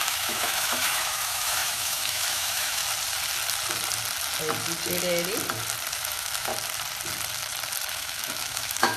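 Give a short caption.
Boiled pearl millet (bajra) with its masala sizzling in oil in a steel pot while a spatula stirs it steadily; the oil has begun to separate from the masala, the sign that the dish is cooked through.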